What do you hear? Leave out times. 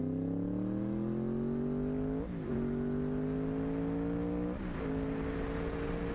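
Yamaha R1 sportbike's inline-four engine accelerating hard through the gears.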